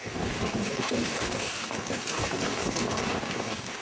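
Hooked yellowtail kingfish thrashing at the surface alongside a boat: irregular splashes over a steady rush of sea water and wind on the microphone.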